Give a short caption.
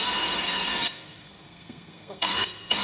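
Telephone bell ringing.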